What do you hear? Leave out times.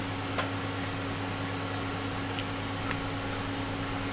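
A few faint, scattered clicks and taps from a 3D-printed plastic part being handled, over a steady low hum.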